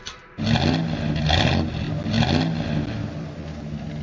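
Two short clicks, then a car engine revved hard several times, its pitch climbing and dropping with each push.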